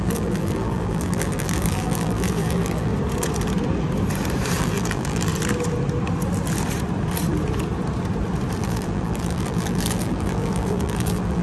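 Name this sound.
paper wrapper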